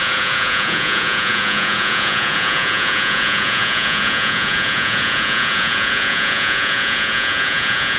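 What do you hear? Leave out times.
Steady, loud hiss of industrial heat-treatment furnace equipment running.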